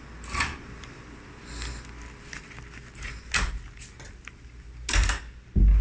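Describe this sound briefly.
A few scattered knocks and clunks of things being handled in a small room.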